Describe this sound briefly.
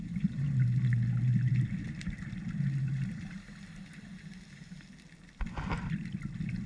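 Scuba diver breathing through a regulator underwater.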